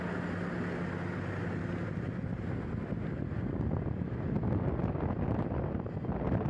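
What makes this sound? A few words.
car engine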